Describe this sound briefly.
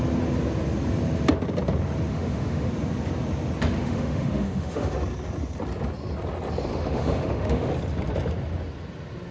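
Rear-loader garbage truck's diesel engine running at raised revs while the cart tipper lifts and empties a wheeled bin into the hopper.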